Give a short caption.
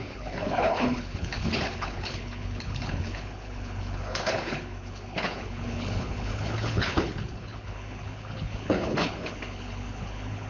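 Excavator's diesel engine running steadily while its steel bucket breaks and shoves concrete slabs and brick rubble, with frequent knocks and crashes of concrete and falling bricks.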